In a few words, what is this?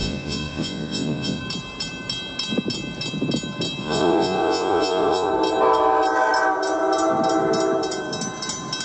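train horn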